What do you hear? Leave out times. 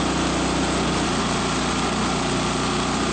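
Multi-purpose chopper/shredder machine running steadily while grinding plant material, a constant machine drone with the rush of the shredded material being thrown out.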